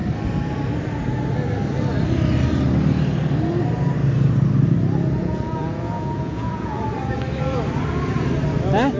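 Steady motor-traffic noise from passing motorcycles and cars, getting a little louder about midway, with faint voices in the background.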